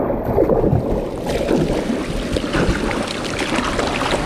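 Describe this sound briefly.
Rushing, splashing water of a flooded, fast-flowing river heard right at the surface, with gurgling as the current washes around the camera.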